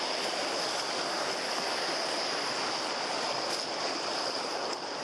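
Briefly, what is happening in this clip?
Fast-flowing river water rushing around an open canoe's hull as it rides choppy standing waves, a steady rushing noise.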